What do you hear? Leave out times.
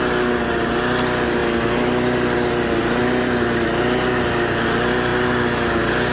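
Briggs & Stratton pressure-washer engine on a homemade walk-behind mower running steadily while mowing grass, its pitch wavering slightly.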